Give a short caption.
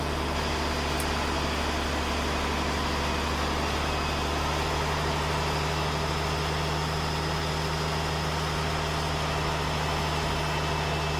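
Semi truck's diesel engine idling steadily at close range.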